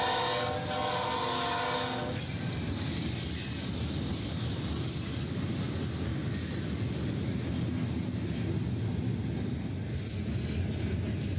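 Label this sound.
freight train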